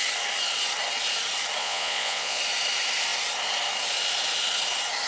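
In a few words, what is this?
hair dryer brush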